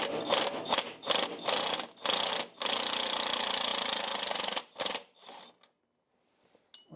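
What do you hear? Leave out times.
Power wrench spinning a fastener off the hub of the tractor's transmission input gear. It runs in short stop-start bursts.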